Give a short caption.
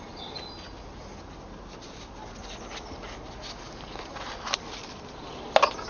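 Scattered short rustles and knocks of potted tomato plants and their pots being handled.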